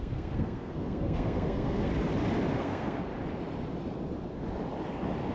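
Shore-break surf breaking and washing up the sand at the water's edge, the wash rising and falling in surges. Wind buffets the microphone with a low rumble.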